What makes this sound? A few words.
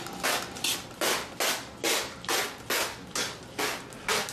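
spray bottle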